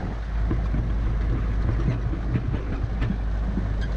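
4x4 vehicle driving over a rough, rocky riverbed track: a steady low rumble of engine and tyres, with the body and suspension rattling and knocking unevenly over the bumps.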